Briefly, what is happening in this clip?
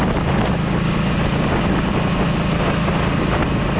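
Yamaha V Star 1300's V-twin engine running steadily while the motorcycle is under way, with wind buffeting the microphone.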